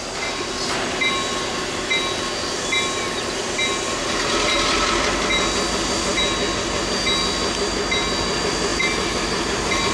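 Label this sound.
locomotive bell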